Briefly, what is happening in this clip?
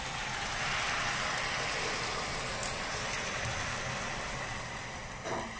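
Jaggery syrup poured into hot oil and rice flour in a nonstick frying pan, sizzling, while a wooden spatula stirs and scrapes the mix.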